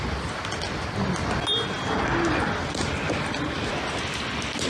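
A few scattered small clicks and clinks of dishes and utensils being handled at a table, with a quick cluster of sharper clicks near the end.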